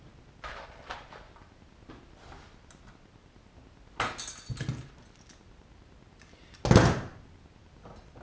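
Sharp clacks of hand tools and aluminium parts knocked against a wooden workbench while riveting a wing rib: two about four and four and a half seconds in, and a louder one about six and a half seconds in.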